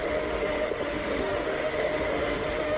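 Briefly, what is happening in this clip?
Remote-control snow-plough vehicle running, its motor and gears whirring steadily as it pushes a plastic shovel blade through snow.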